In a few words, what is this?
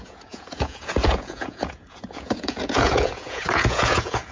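knocks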